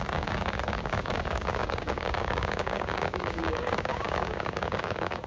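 Aerial fireworks barrage: a dense, continuous run of crackling bursts over a heavy low rumble of many shells going off together.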